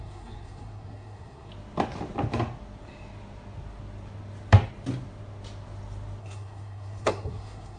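Kitchen clatter: a few sharp knocks and clinks of things being handled and set down, the loudest a little under five seconds in, over a steady low hum.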